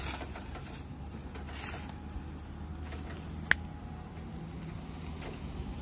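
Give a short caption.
A plastic-lined cardboard box being opened and handled: scattered rustling and crinkling of plastic and cardboard over a low steady hum.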